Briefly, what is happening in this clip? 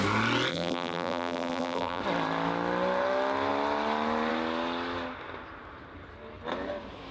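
Sports car engines accelerating hard, the revs climbing and dropping back with each upshift several times over.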